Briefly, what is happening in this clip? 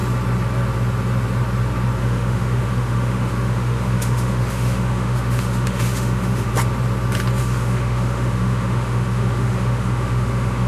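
Steady low mechanical hum, even throughout, with a few faint clicks and rustles of paper cards being handled.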